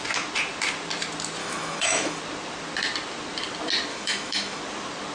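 Parts of a Blast Top spinning top clicking and tapping against each other as it is fitted back together by hand: a scattered series of light clicks, the loudest about one and a half seconds in.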